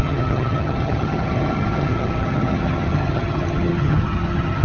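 Boat engine running steadily: a low rumble with a faint, steady high whine above it, and a brief louder low thud about four seconds in.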